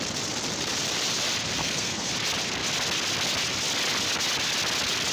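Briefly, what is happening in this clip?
Loud, steady wind rushing over the microphone of a moving vehicle, with road and vehicle noise underneath.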